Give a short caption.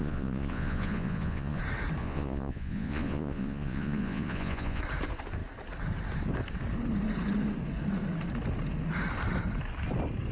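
Downhill mountain bike ridden fast down a rough trail: wind rushing over the microphone and tyres running over dirt, with a few sharp knocks from the bike.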